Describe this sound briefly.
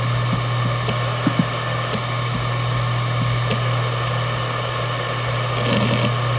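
Maxtor DiamondMax 17 160GB 7200 RPM hard drive spinning with a steady low hum and buzz, normal for this model.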